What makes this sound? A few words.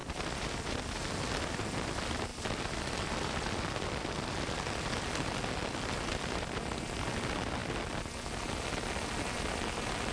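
drone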